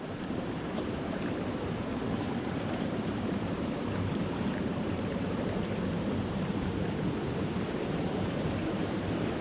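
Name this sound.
stream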